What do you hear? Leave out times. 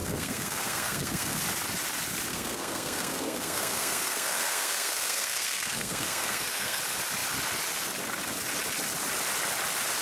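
Steady rush of wind over a moving camera's microphone, mixed with snow hissing and scraping under the descending riders' edges.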